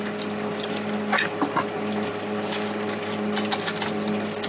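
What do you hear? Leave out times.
Close-up mukbang eating sounds: wet chewing and small mouth and chopstick clicks while eating spicy kimchi buldak stir-fried noodles.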